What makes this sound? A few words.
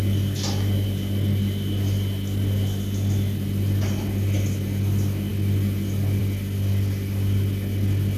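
hum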